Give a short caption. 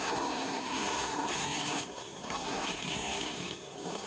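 Handheld milk frother running, its small motor giving a steady whine while the spinning whisk churns egg whites and gelatin in a glass measuring cup.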